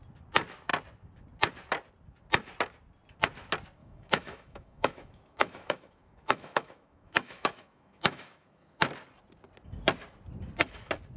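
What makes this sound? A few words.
metal on wood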